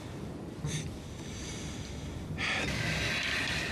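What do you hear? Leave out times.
Soft breathing, a few quiet breaths in and out.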